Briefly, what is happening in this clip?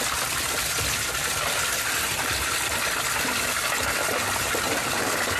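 Water running from an open pipe into a metal basin of eggs, a steady splashing trickle.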